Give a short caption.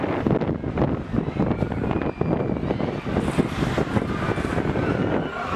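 Wind buffeting the microphone of a camera riding a spinning chain swing ride: a loud, steady, fluttering rush of air.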